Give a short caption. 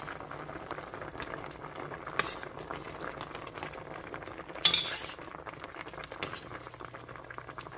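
Coconut milk bubbling at a steady boil in a stainless steel pot with fish in it. A metal spoon clinks sharply against the pot several times as it stirs.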